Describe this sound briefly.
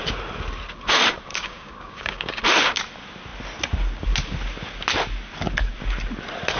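Dry dead branches being snapped by hand for firewood: a series of sharp cracks.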